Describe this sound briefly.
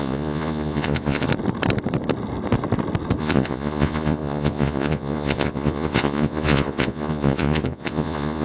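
DF velomobile rolling along a road at about 36 km/h: steady tyre and road noise with wind on the microphone, and a constant run of rattles and knocks carried through the camera mount on its shell.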